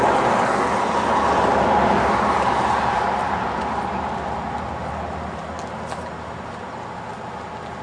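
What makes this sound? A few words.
car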